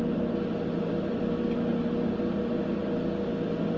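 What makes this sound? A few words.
drill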